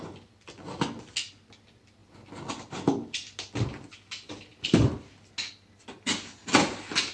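Utility knife slicing and scraping along the taped seams of a small sealed box, in a dozen or so short, irregular strokes.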